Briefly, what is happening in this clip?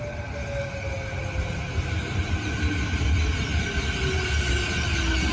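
Sanyo Electric Railway 6000 series electric train pulling into the station and slowing to stop. Its wheels rumble on the rails, growing louder as it draws alongside, and the traction motor whine falls steadily in pitch as it slows.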